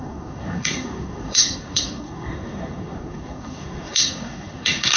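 Six sharp clicks and clacks of hard metal against a steel anvil face, the louder ones leaving a brief high ring; the last two come close together near the end.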